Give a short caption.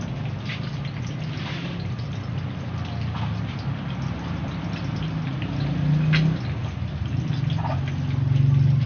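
Eggs frying in oil in a pan: a steady sizzle with scattered pops and crackles, over a steady low hum.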